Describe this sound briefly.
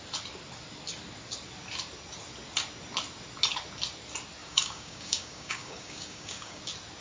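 A man chewing a mouthful of soft filled bread roll with his mouth closed.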